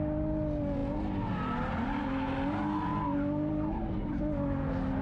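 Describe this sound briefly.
Nissan 350Z's V6 engine, heard from inside the cabin, held at high revs through a drift, its pitch dipping and climbing again several times as the throttle is worked, with tyres squealing underneath.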